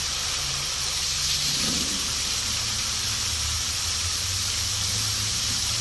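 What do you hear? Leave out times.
Steady rushing and splashing of a large fountain's tall water jet falling into its basin, with a low hum underneath.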